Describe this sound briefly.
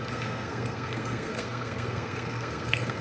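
Wooden spoon stirring thick cornbread batter in a ceramic mixing bowl: soft wet squishing with a few light ticks, over a low steady hum.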